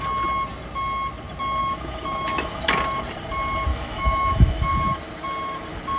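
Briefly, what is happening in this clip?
Snowplow truck's backup alarm beeping in a steady repeating pattern as it reverses, over the low running of its engine.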